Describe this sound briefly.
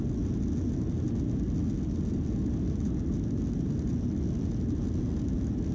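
Inside the cabin of a Boeing 737 jet airliner taxiing: a loud, steady rumble of the jet engines and the rolling airframe, with a faint steady high hiss, not rising in pitch or level.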